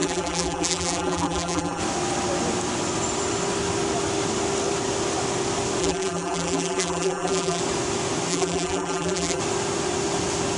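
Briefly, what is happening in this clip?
Olney GP dry bean washer running: a steady rush of water pouring over the beans, with a constant motor hum from the machine.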